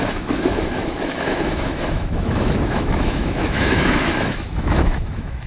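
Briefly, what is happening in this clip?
Strong wind buffeting the microphone: a steady low rumble.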